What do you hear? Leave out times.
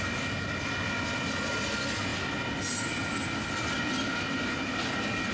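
Double-stack intermodal freight train rolling past: a steady rumble of the container cars with scattered wheel clatter, and steady high-pitched tones held over it.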